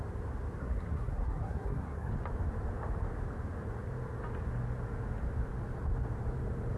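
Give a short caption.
Wind buffeting the microphone with a loud, low, fluttering rumble.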